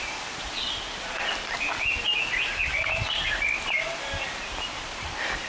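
Several birds chirping and calling in short, quick notes, busiest in the middle and thinning out near the end.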